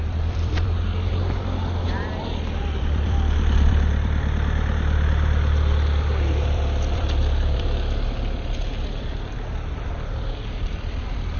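Street ambience dominated by the low, steady rumble of a motor vehicle close by, swelling about three and a half seconds in and then easing off, with faint voices of people around.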